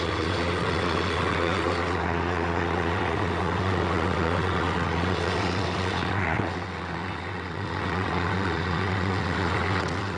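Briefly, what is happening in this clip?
Borewell drilling rig's engine and air compressor running steadily: a loud, even low hum under a broad rushing noise, as the bore brings up water.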